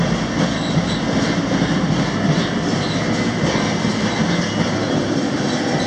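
Freight train in motion, heard from the end platform of a hopper car: a loud, steady rumble and rattle of steel wheels on rail and the car's body.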